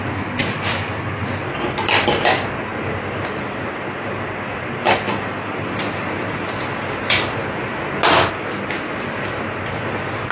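Hands patting and slapping balls of paratha dough against a stone countertop. There are about seven sharp slaps at irregular intervals, some in pairs, the loudest about eight seconds in, over a steady background hiss.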